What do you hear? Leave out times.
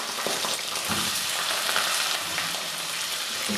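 Raw chicken pieces sizzling hard in hot oil with fried onions in a saucepan, the hiss starting suddenly as the chicken goes in, with a wooden spatula stirring and knocking in the pan.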